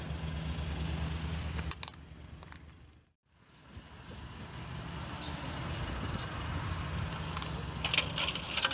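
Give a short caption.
Car tyre rolling slowly over gritty asphalt over a low engine hum, in four short takes split by brief silences. In each take the tyre crushes a small plastic object, with clusters of sharp cracks and crunches: a lip-gloss bottle, a plastic Coca-Cola bottle and a plastic tube.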